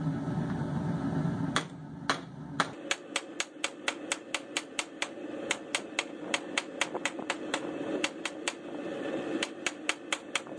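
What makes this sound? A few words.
hammer on anvil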